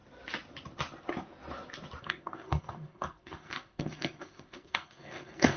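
Utility knife slitting packing tape along the seams of a cardboard box: a string of short scratchy cuts and clicks, the loudest near the end.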